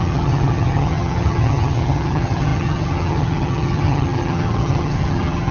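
New Holland 3630 tractor's three-cylinder diesel engine running steadily and hard under heavy load, dragging a disc harrow through tilled soil.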